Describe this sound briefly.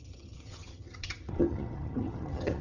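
Water running from a sink tap.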